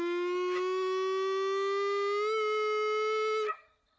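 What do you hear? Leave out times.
Three long, loud howls, each held at an even, slowly rising pitch, with a dog barking between them in short single barks and quick runs of barks.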